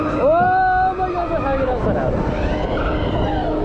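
Wind rushing and buffeting over the microphone as the ride swings through the air, with a low steady hum underneath. About half a second in, a rider lets out a wordless cry that rises sharply, holds for about a second and falls away. Fainter cries follow later.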